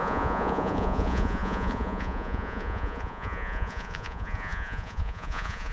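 A bird calls twice, about three and a half and four and a half seconds in, each a short call falling in pitch, over a steady hiss of wind or lapping water. A few crunching footsteps on the shore come near the end.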